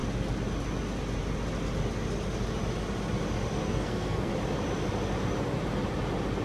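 Steady mechanical hum and rumble of a Liebherr MK88 mobile construction crane running, with a faint thin high whine that stops about five and a half seconds in.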